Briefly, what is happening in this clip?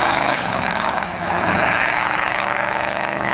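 Straight-piped 5.0-litre V8 of a 1988 Chevy pickup, running steadily as the truck drives past.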